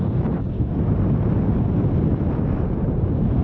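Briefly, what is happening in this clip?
Steady wind rush buffeting the camera microphone of a paraglider in flight, from the airflow past the pilot and harness.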